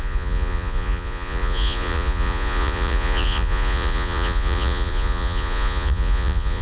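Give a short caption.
Kubota M6040SU tractor's diesel engine running steadily under load while pulling a disc harrow through dry soil, with a heavy low rumble.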